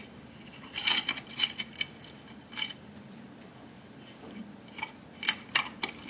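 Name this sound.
rifle parts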